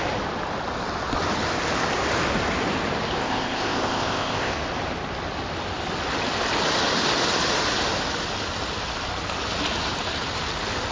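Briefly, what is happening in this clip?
Small sea waves washing over the rocks at the foot of a seawall.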